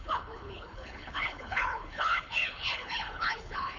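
Children's voices chattering, higher in pitch than an adult's.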